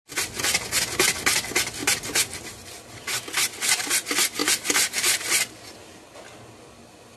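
Onion being sliced on the slicing blade of a metal box grater: quick, repeated scraping strokes, several a second, that stop about five and a half seconds in. A single sharp click follows near the end.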